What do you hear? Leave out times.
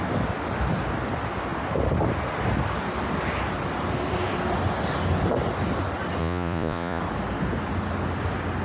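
Road traffic noise beside a city street: a steady rush of passing cars.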